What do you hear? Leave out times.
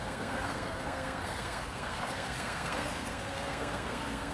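Electric outrunner motor of a small radio-controlled model hydrofoil boat running with a faint wavering whine, over a steady rush of water spray and wind.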